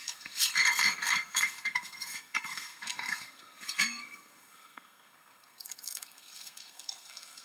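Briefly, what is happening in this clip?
Water poured from a vacuum flask into an enamel mug for coffee.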